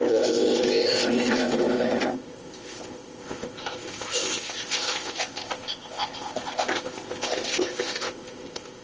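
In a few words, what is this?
Etch-A-Sketch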